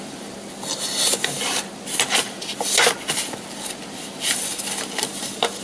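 Paper pages and card tags of a handmade journal being turned and handled, soft rustling and rubbing with a few light taps, the sharpest about three seconds in.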